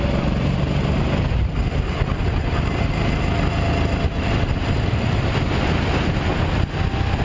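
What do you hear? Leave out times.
Sodi RT8 rental kart's single-cylinder four-stroke engine heard from onboard, running hard at racing speed, with a few brief dips in level as the throttle comes off for corners.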